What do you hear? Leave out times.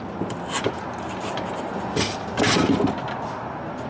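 Utility knife slicing and scraping lengthwise along an old fishing rod grip, cutting slits to strip it off the blank, with a few sharp knocks in between.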